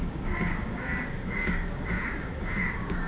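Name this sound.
crow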